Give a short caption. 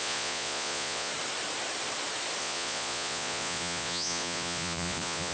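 Steady outdoor background hiss by a pond.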